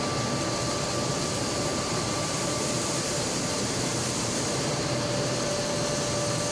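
Aluminium melting furnace in operation: a steady rushing noise from its burner and fans, with a few steady whining tones over it.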